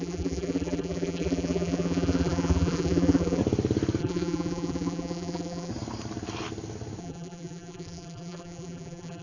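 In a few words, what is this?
vehicle engine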